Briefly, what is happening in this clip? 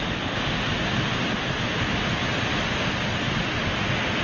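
Creek in flood, a fast muddy torrent rushing and churning over its washed-out bank: a loud, steady rushing of water.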